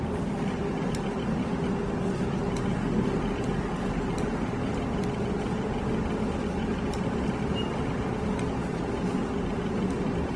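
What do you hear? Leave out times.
Steady low background hum with faint, scattered light clicks of metal knitting needles as stitches are knit.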